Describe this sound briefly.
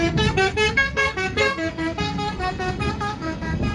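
Bus telolet horns, sets of electric-valve air trumpets, playing a quick tune of stepped notes.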